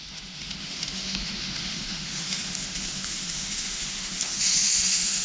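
Foil-wrapped whole fish, stuffed with lemon and butter, sizzling on a hot barbecue hotplate: a steady hiss with fine crackle that builds gradually and grows louder about four and a half seconds in.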